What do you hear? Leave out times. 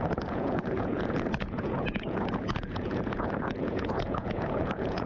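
Hailstones, pea to quarter size, pelting the ground and the camera in a dense, continuous clatter of impacts, with strong wind buffeting the microphone.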